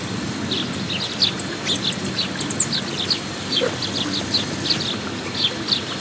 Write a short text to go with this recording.
Aves, ranas, el viento y como contrapunto, el sonido contínuo del motor de la bomba de agua en la balsa.